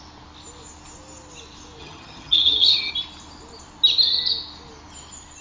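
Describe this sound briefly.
Songbirds singing in short chirping phrases over a faint steady background.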